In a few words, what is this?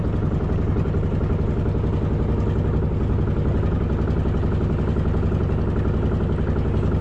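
boat engine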